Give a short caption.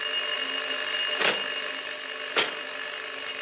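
Several old desk telephones' bells ringing together in one loud, unbroken jangle.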